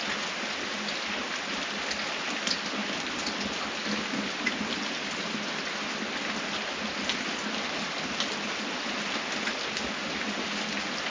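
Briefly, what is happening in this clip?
Food frying and sizzling in a pan: a steady hiss with scattered small crackles.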